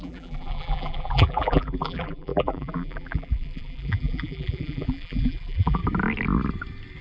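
Muffled underwater sound heard through a camera's waterproof housing: water moving and bubbling, with many small knocks and clicks.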